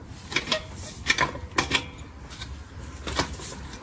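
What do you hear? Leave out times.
Irregular light clicks and metallic taps of hand tools and suspension parts being handled, some with a brief ring, over a low steady hum.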